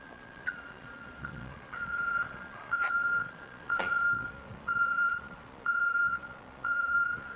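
Backup alarm of a hi-rail pickup truck beeping about once a second as it reverses along the track, each beep a steady high tone about half a second long. A single sharp click sounds about three and a half seconds in.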